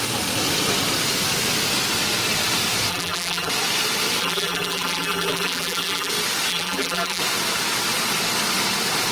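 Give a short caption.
Fish heads deep-frying in a wide pan of hot oil, a steady sizzle with bubbling.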